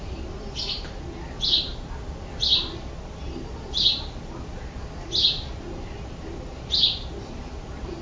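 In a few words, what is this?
bird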